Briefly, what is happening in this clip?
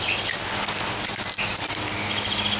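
Nine-week-old Cavalon puppies play-fighting on grass.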